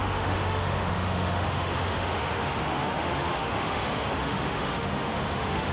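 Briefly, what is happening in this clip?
Steady expressway traffic: tyres and engines of passing cars and trucks.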